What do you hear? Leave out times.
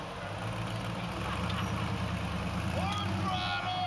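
Rock-crawler buggy's engine running and revving in repeated bursts under load as it climbs over granite boulders.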